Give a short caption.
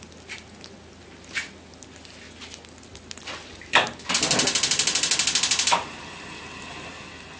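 Freshly roasted peanuts cooling on newspaper, giving off sparse, small ticks and pops one at a time over a faint steady hum.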